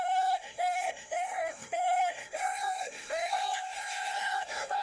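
A man wailing in a high, crying voice: a run of short sobbing cries about two a second, then a long drawn-out cry in the second half and another near the end.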